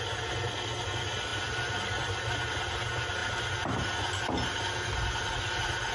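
KitchenAid stand mixer running steadily, its beater working flour into a thick cookie dough in a glass bowl. Two sharp knocks sound about three and four seconds in.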